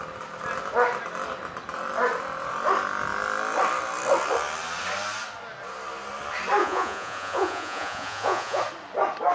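Kuvasz barking repeatedly, about a dozen short barks at irregular intervals from about a second in.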